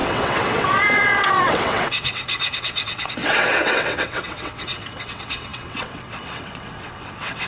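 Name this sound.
cat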